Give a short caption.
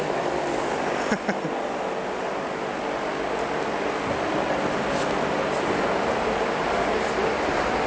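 Large electric fan blowing steadily, a loud even rush of air with a faint hum, with indistinct voices in the hall.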